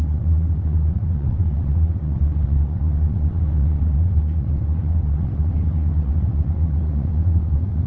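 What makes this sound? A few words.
airliner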